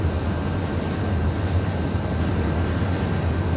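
Steady low rumble of a Seikan ferry's engines, heard on the ship's bridge.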